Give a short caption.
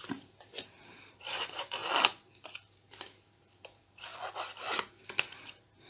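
Ink blending tool scrubbed over the edges of a small piece of cardstock to apply distress ink: irregular short scratchy rubbing strokes, some louder than others.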